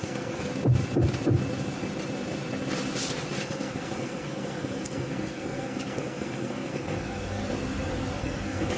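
Three quick dull thumps about half a second in, roughly a third of a second apart, then a faint steady hum.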